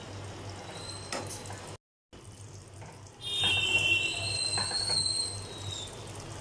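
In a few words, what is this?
stirring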